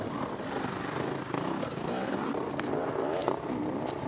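Enduro motorcycle engines revving up and down in short bursts as riders clamber over a pile of broken concrete and rock, with a few sharp knocks.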